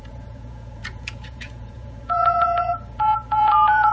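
Phone dialer keypad tones on a Huawei Y7 Prime 2020: each tap on the newly fitted touchscreen sounds a two-tone beep. A longer beep comes about two seconds in, followed by a quick run of shorter beeps. A few light handling clicks come before the beeps.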